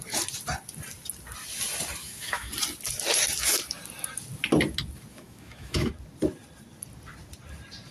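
Scattered light knocks and clicks of a socket and hand tools being handled and fitted onto the nut of a bush-pulling tool, with a brief scrape or two.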